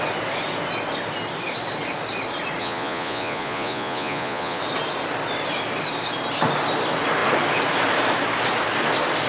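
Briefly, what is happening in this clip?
A dawn chorus of many small birds chirping rapidly and continuously.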